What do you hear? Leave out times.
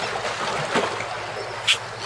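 Harbour ambience: water lapping around moored fishing boats.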